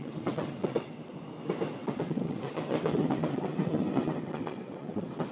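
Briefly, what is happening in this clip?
Freight train hauled by a JR Freight EF66 electric locomotive passing close by.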